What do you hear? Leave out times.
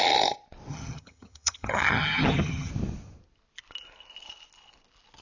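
Drinking from a glass with a small microphone held right at the mouth: two long, loud stretches of gulping and slurping, with short burps between them.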